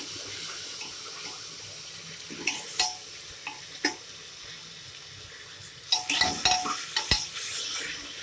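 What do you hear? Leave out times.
Sliced onions dropped into hot oil in an open pressure cooker: a loud burst of sizzling that settles into steady frying.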